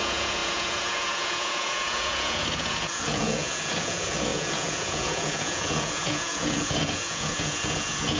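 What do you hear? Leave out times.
Electric kitchen food processor motor running steadily.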